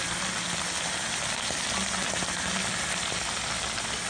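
Thick mushroom masala bubbling in a steel pan, with irregular soft pops as the liquid cooks down toward a dry roast.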